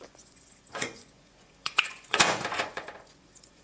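Florist's secateurs and flower stems being handled: a sharp click about a second in and two more near the two-second mark. These are followed by the loudest sound, a brief rustling burst lasting under a second.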